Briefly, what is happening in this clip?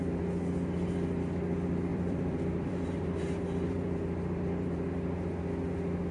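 Class 170 Turbostar diesel multiple unit running at speed, heard from the gangway between carriages: a steady diesel engine drone over wheel-and-track rumble.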